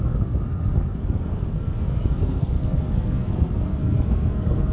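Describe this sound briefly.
Wind buffeting the microphone of a selfie-stick camera in open-air flight on a paramotor trike, a steady low rumble, with a faint steady hum underneath.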